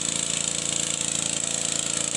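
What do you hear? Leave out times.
Small petrol-engine water pump running steadily.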